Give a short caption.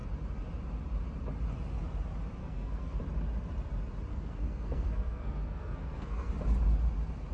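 Inside the cabin of a moving 1996 Toyota Estima Lucinda, a minivan with a 2.4-litre four-cylinder engine: steady low engine and road rumble.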